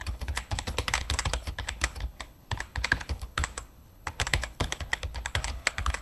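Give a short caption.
Rapid computer-keyboard typing, keys clicking in quick runs.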